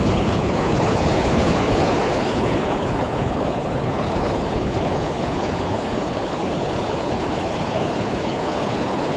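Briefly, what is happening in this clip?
Ocean surf breaking and washing up on a beach, a steady rushing noise with wind on the microphone.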